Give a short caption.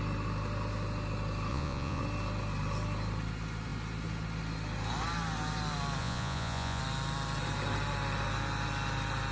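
JCB 3DX backhoe loader's diesel engine running steadily.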